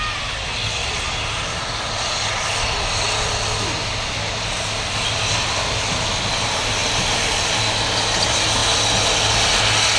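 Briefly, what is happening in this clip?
Ex-LSWR M7 class steam tank engine arriving with its coaches and passing close by. A rumble grows louder.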